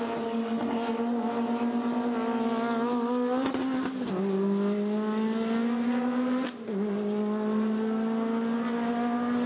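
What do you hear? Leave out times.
Turbocharged race car engine running hard through the gears.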